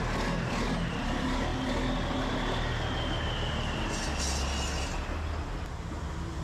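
Steady motor-vehicle engine and traffic noise, with a faint falling whine midway.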